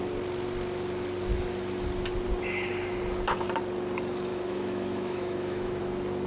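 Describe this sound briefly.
Steady hum of a running electric motor.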